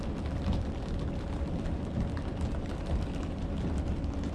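Boat engine running with a steady low rumble and a faint even hum, under wind and sea noise, with scattered light knocks.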